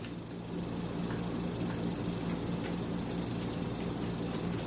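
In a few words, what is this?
hiss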